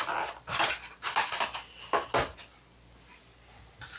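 A paintbrush lifted out of a plastic tray of Mod Podge on a wooden table: a quick run of light knocks, taps and scrapes, the loudest a little over two seconds in.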